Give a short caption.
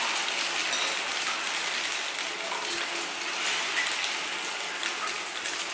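Beaten egg and onion mixture sizzling steadily in hot oil on a non-stick pan, a continuous hiss full of small crackles, with a fork scraping and tapping against the pan.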